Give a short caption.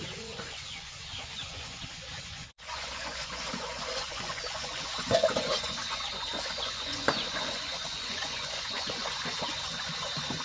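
Outdoor ambience of birds calling.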